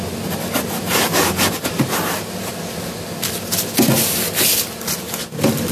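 A blade scraping through a sheet of gritty non-skid material in drawn cutting strokes, with two sharp knocks about three and a half and five and a half seconds in, over a steady low hum.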